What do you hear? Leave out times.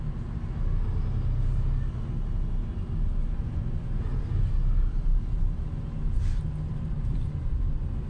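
Volvo B7TL double-decker bus with its 7.3-litre six-cylinder diesel running as it drives along, heard inside the passenger cabin as a steady low rumble with road noise.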